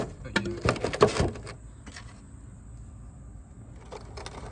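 Handling noise from fingers on the mesh netting and the container's edge: a quick run of clicks and knocks, loudest about a second in, then quieter, with a few light taps near the end.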